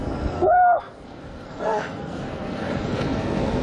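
Surf washing over a rocky shore, with wind buffeting the microphone. A short, loud cry of a voice about a second in.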